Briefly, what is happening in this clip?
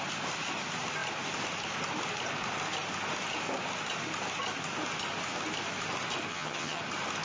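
Automatic PCB component insertion machine running, a steady dense rattle of many small metallic clicks from its indexing turret and parts handling.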